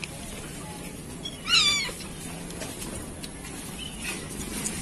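A cat gives a single short, high-pitched meow about two seconds in.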